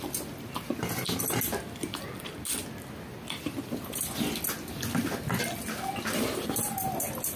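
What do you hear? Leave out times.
Close mouth and hand sounds of rice and curry being eaten by hand: wet chewing, lip smacks and sharp clicks.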